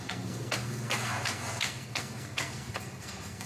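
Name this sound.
footsteps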